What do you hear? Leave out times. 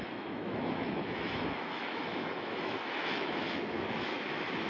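Bombardier Q400 turboprop airliner on its landing roll: loud, steady engine and propeller noise from its two Pratt & Whitney PW150A turboprops, with a faint tone that slowly sinks in pitch.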